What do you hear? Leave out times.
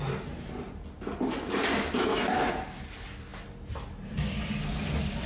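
Kitchen tap running into a sink.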